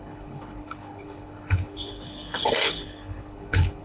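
An HP G62 laptop motherboard being handled and set down on a silicone work mat: a few light knocks and one louder clatter a little past the middle, over a faint steady hum. A thin high tone sounds for about a second around the clatter.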